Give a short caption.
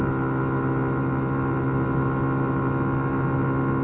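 A steady hum with a stack of overtones that holds one pitch throughout, over a low rumble.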